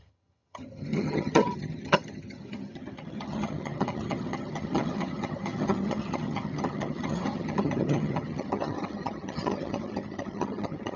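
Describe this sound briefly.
Homemade backyard T-bar tow rope machine: after a few clicks.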